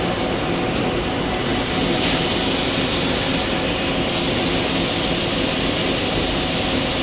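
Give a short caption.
Okuma MA-50HB CNC horizontal machining center running at a standstill: a steady machine hum with several steady tones under a hiss.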